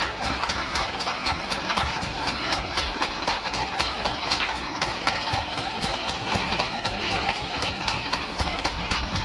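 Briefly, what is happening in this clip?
Engine idling steadily, with an even, rapid beat. It is most likely the motor that drives the sawmill, running while the log is loaded.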